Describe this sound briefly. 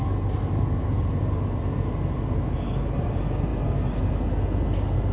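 Steady low rumble inside a Delhi Metro train carriage as the train runs.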